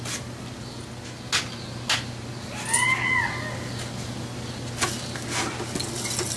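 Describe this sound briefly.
Sharp knocks and clicks from the wooden frame of black-painted cans being handled and shifted.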